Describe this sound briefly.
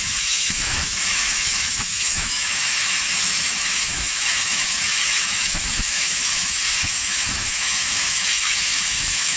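Raytools fiber laser cutting head hissing steadily as the assist-gas jet blows through its nozzle while it cuts thin gold-coloured sheet metal, with a thin high whine under the hiss.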